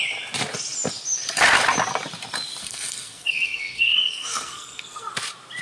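Dry twigs and split firewood snapping and knocking as they are broken and stacked to lay a campfire. There are scattered cracks throughout, and the loudest crunch comes about two seconds in.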